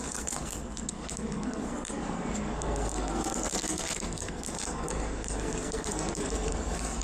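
Clear plastic packet of smiley-face erasers crinkling as it is handled, with a dense run of sharp crackles about three to five seconds in.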